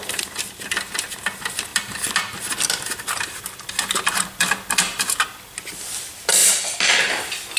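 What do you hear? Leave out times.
Screwdriver backing a small screw out of a laser printer's laser scanner unit: a run of faint, irregular small clicks and ticks of metal on plastic.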